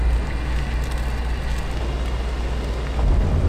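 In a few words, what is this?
sizzling food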